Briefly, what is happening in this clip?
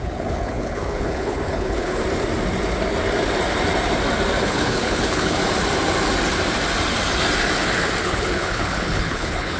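Märklin Z-scale Class 194 Crocodile model electric locomotive running with a freight train: the steady whirring hiss of its small motor and wheels on the track.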